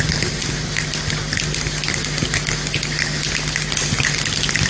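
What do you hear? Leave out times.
A large choir imitating rain with their hands: a dense crackle of many finger snaps and hand rubs, like rain pattering. It starts faint and builds steadily into a loud downpour.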